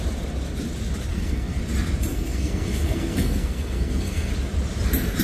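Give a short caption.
Loaded freight train boxcars rolling past close by: a steady low rumble with wheels clacking over the rail joints and sharp clanks now and then.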